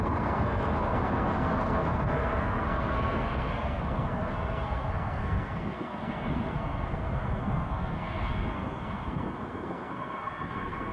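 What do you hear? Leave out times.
Boeing 737 MAX 8 landing, its CFM LEAP-1B jet engines heard as a broad rushing noise.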